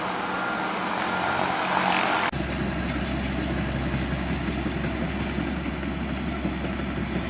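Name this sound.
excavator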